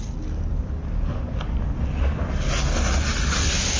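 Thin plastic bags rustling and crinkling as they are handled, louder from about two-thirds of the way in, over a low steady background rumble.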